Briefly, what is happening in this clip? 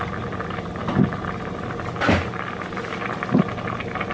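A pot of creamy meatball sauce bubbling at a boil over a steady hum.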